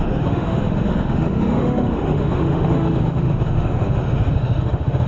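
Steady low rumble and flutter of wind and motion on a microphone carried along among a crowd of cyclists.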